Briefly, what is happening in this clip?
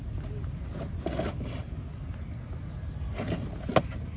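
Outdoor insects trilling steadily at a high pitch over a low wind rumble.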